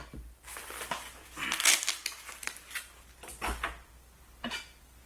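Handling noise from a camera ND filter being picked up and shown: about six short bursts of crinkling and rustling, with small clicks.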